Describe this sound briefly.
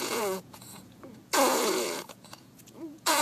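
A baby blowing raspberries.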